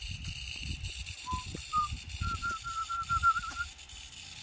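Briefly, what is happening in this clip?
Whistling over a steady hiss of falling water spray: first a few falling whistled glides.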